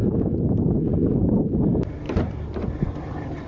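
Wind rumbling on the camera microphone while walking outdoors, a dull low noise with a couple of brief knocks about one and a half seconds in.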